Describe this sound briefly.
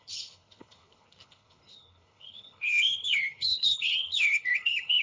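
Oriental magpie-robin (kacer) singing loudly in bursts of quick whistled notes and sweeping trills.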